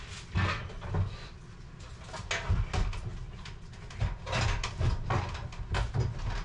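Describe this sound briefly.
Irregular knocks, thumps and scraping as a vintage stove is shoved and wrestled into a tight cabinet opening.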